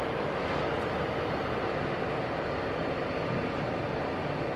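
Four Lycoming ALF502 turbofan engines of a BAe 146-200 running steadily at taxi power as the jet taxis, a constant rush with a faint high whine.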